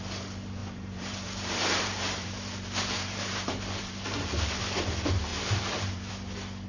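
Packaging rustling and crinkling as a waterproof floating gun case is opened and handled, in irregular swells.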